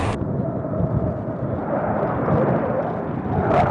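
Low-flying fighter jet noise. A loud blast of jet roar cuts off abruptly just after the start and leaves a muffled rumble, and near the end a louder jet roar swells up as an F-15 passes low.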